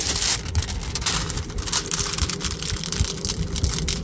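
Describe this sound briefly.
Plastic cover film on a diamond-painting canvas crinkling and rustling in uneven bursts as hands and a plastic scraper smooth the canvas flat.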